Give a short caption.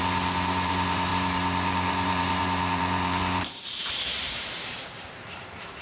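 Aerosol spray paint hissing from cans of bronze-gold paint, heard first over a steady machine hum.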